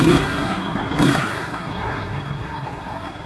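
Quad bike engine running, with two short louder surges about half a second and a second in, then easing lower as the bike fails to get going.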